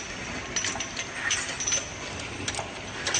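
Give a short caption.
Automatic syrup bottle washing, filling and sealing machine running: a constant mechanical clatter of clicks and clacks.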